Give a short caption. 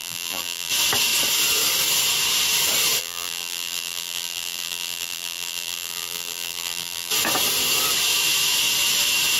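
Large vertical band saw cutting lengthwise through a log: a steady high hiss of the blade in the wood, broken by a few sharp knocks.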